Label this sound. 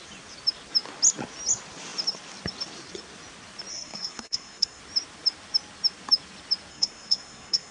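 bird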